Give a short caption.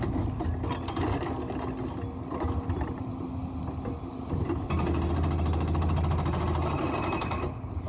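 Hydraulic breaker on a wheeled excavator pounding the concrete of a road bridge to demolish it: a rapid, continuous hammering over the steady hum of the excavator's engine.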